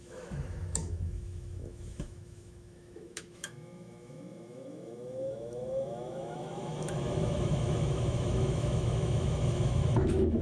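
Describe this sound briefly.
Luxaire gas furnace starting up on a new control board: a few relay clicks.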